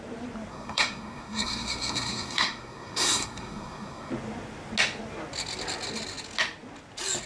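Shannon 'useless machine' running two cycles. A toggle switch clicks on, a small 5V hobby servo whirs for about a second and a half as its arm swings out, and the arm flips the switch back off with a second click. The servo then whirs briefly as the arm retracts.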